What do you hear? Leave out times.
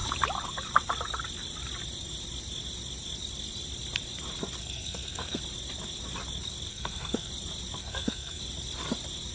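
Steady, high-pitched insect chorus running without a break.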